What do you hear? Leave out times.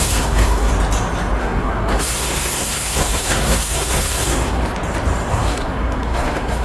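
Plastic bags crinkling and rustling as a raccoon dog noses and digs through them: a run of crackles.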